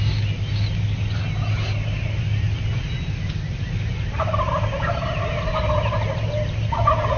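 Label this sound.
wild turkey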